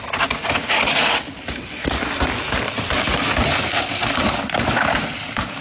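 Mountain bike rolling down a steep, loose trail: tyres on loose dirt and rock, with frequent sharp knocks and rattles from the bike over the bumps.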